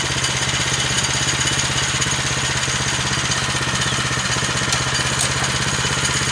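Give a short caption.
The 9.5-horsepower Kohler engine of a Woodland Mills HM126 portable bandsaw mill running steadily at a low, idling pitch.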